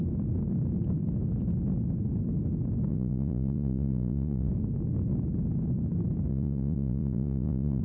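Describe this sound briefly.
Boeing 737-800's CFM56 jet engines and rolling noise heard from inside the cabin: a steady low rumble that grows gradually louder as the jet lines up and accelerates on its takeoff roll.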